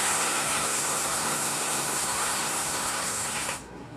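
Aerosol can of whipped cream spraying in one long, steady hiss, which cuts off suddenly near the end as the nozzle is released.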